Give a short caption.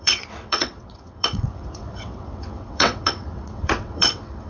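A metal spoon clinking and scraping against a ceramic bowl in irregular strikes while stirring minced pork.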